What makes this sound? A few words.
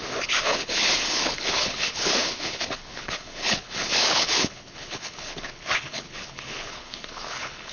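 rustling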